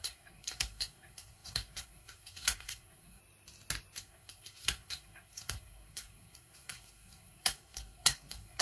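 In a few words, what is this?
headphone jack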